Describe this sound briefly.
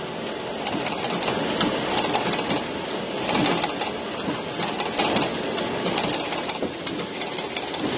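Box-factory machinery running with a steady clatter of quick, uneven clicks.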